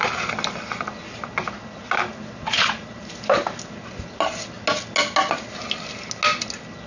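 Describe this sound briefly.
Wooden spoon knocking and scraping against a metal bowl while spooning minced chicken larb out onto a platter.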